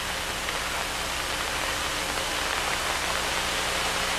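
Steady hiss with a low hum and a few faint crackles: the noise floor of an old film soundtrack.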